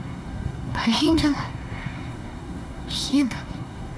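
A young woman whispering softly close to a phone microphone: two short breathy utterances, one about a second in and a briefer one near the end.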